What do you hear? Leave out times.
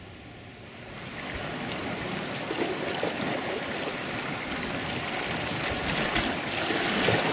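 Moving sea water: a steady rushing wash of current and small waves along a rocky shore.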